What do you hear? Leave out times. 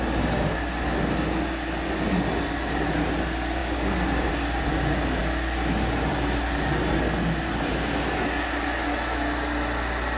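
Carpet cleaning extractor's vacuum running steadily as its wand is drawn over the carpet.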